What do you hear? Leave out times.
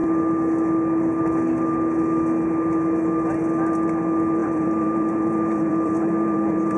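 Steady cabin noise inside an Airbus A320 taxiing after landing, its jet engines at idle.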